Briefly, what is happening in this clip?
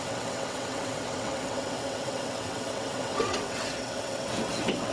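Citizen Cincom M16-VIII Swiss-type CNC lathe running a machining cycle.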